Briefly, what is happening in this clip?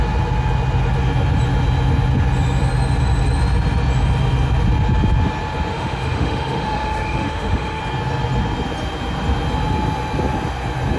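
A mobile crane's diesel engine runs under load as it lowers its hook, with a steady high whine over the rumble.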